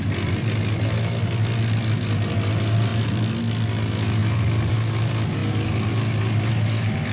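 Off-road vehicle engine running steadily with a low, even drone.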